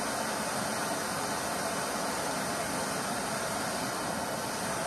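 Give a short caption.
Handheld gas torch burning with a steady, loud hiss as its flame heats a stuck bearing on a steel spindle.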